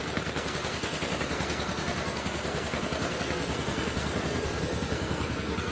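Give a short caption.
Diesel engine of a truck-mounted rice mill running steadily, driving the milling machinery, with a fast, even knocking clatter mixed with the mill's rattle.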